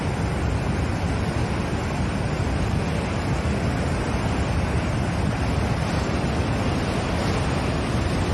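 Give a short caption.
Flooded river pouring over a weir: loud, steady rushing of churning floodwater, with wind buffeting the microphone.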